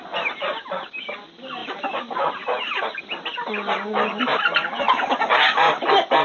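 A flock of domestic chickens clucking continuously, the calls getting louder and busier about four and a half seconds in.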